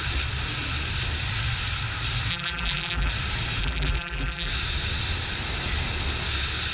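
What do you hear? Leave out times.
Wind rushing over the camera's microphone as a skydiver flies his parachute canopy down to land.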